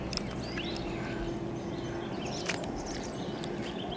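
Outdoor ambience with birds chirping, and a couple of light clicks, about half a second in and again a little past halfway.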